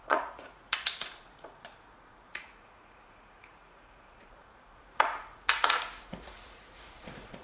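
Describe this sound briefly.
Small handling sounds of a glass jar candle being opened and lit with a lighter: scattered clicks and scrapes.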